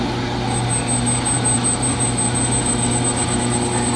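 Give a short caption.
Electric potter's wheel running at speed, its motor giving a steady hum.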